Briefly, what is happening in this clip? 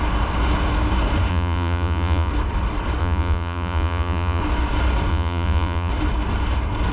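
Motorcycle running on the move, its engine mixed with wind rushing over the microphone and road noise.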